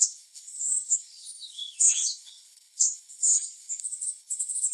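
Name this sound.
songbird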